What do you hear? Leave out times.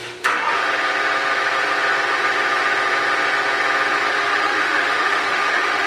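Bridgeport J-head milling machine's spindle drive running on its three-phase motor with a newly fitted belt.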